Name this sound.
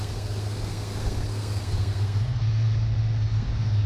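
outboard motor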